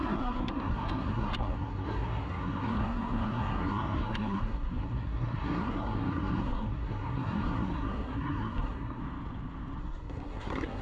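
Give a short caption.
Motocross dirt bike engine heard from on board, revving up and down continuously through a lap of the track. A few sharp clatters sound as the bike goes over bumps.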